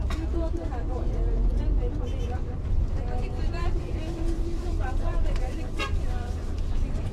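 Steady low rumble of a tour coach running, heard inside the passenger cabin, with voices talking over it.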